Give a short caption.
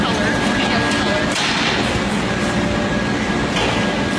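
Steady hum of iron-foundry machinery with several held tones.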